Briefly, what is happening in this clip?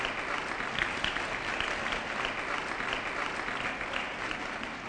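Audience applauding, a dense crowd of hands clapping at a steady level.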